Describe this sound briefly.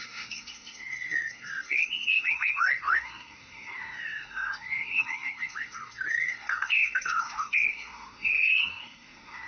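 White-rumped shama singing.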